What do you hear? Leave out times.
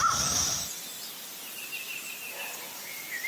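Dawn chorus.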